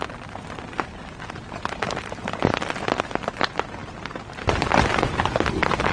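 Raindrops tapping irregularly on the tarp shelters, growing denser and louder in the second half.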